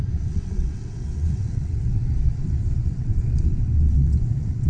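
A car engine running with a low, steady rumble; the sound drops out for an instant just after the start.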